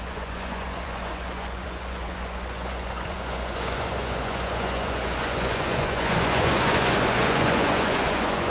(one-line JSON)
{"title": "頭城鎮龜山里, Yilan County - Rocks and waves", "date": "2014-07-29 16:34:00", "description": "Sitting on the rocks, Rocks and waves, Sound of the waves, Very hot weather\nZoom H6+ Rode NT4", "latitude": "24.94", "longitude": "121.89", "timezone": "Asia/Taipei"}